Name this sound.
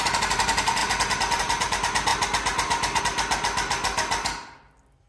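hydraulic pump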